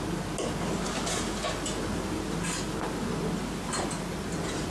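Light, irregular clicks and taps from hands handling a CPU cooler's small mounting parts on a PC test bench, with about eight scattered sharp ticks and the loudest one near the start.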